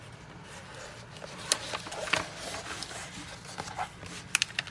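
Clear plastic cover film on a diamond-painting canvas crinkling and crackling as it is handled and peeled back from the sticky canvas, with a few sharp snaps in the middle and a quick cluster near the end.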